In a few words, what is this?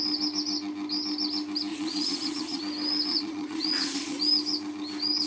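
chick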